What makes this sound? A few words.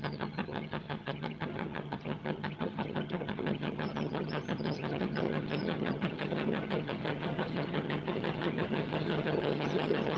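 steam locomotive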